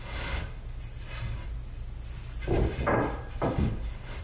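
Day bed parts being handled during assembly: a short scrape, then three knocks with scraping about three seconds in.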